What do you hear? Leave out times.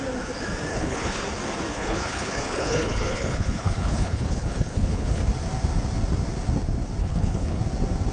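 Go-kart running at speed on a track, heard from a camera mounted on the kart, with a heavy rumble and wind buffeting on the microphone; the motor's pitch rises and falls repeatedly through the lap.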